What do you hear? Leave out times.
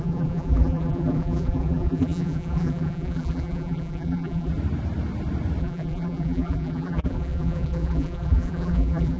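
City bus driving, heard from inside: a steady low engine and road rumble.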